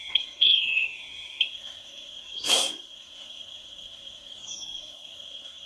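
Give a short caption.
A pet rat's ultrasonic distress calls heard through a Magenta Bat4 heterodyne bat detector tuned to about 20 kHz: a string of short falling whistles in clusters over the detector's steady hiss. A 20 kHz call like this usually indicates distress, here a rat being bullied by a cagemate.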